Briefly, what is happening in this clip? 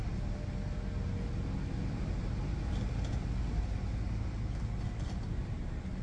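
Scania K280UB bus's diesel engine and ZF automatic gearbox under way, the engine pitch rising as it pulls and dropping at gear changes, over and over.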